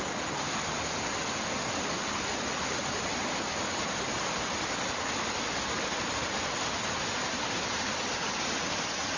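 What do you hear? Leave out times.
Steady rushing of a rain-swollen river in flood, an even watery hiss with rain falling on the water.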